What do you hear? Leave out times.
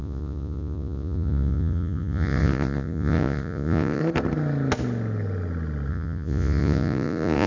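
Audi RS3 8V's turbocharged five-cylinder engine through a REMUS stainless cat-back sport exhaust.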